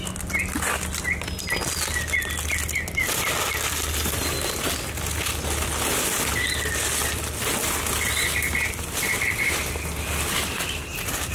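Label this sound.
birds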